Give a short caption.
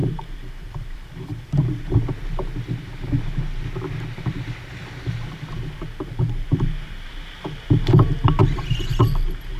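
Water lapping and slapping against a plastic fishing kayak's hull in irregular swells, with scattered small knocks and clicks from gear being handled on the boat.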